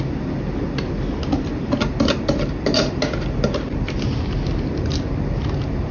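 Light clicks and knocks of kitchen utensils handled over a metal baking tray, a glass bowl with a wire whisk in it and a silicone spatula. The clicks come in a quick cluster about two to three and a half seconds in, the loudest near three seconds, over faint room tone.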